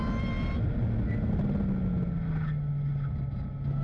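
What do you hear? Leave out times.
Ariel Atom race car's engine heard on board under racing load, loud throughout.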